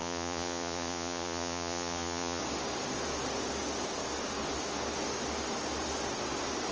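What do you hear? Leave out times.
Steady, even rush of air in a paint spray booth: the booth's ventilation running while a spray gun hisses out a coat of blue paint onto the grill.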